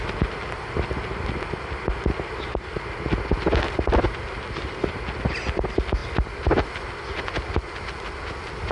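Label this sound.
clicks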